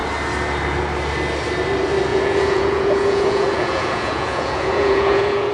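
Airbus A321-231's twin IAE V2500 turbofan engines running as the jet rolls past along the runway: a loud, steady jet noise with a whining tone through it.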